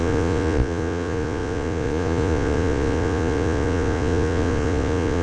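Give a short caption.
Steady machine hum: a constant mid-pitched tone over a low rumble, unchanging throughout.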